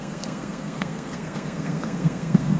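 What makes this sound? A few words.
birds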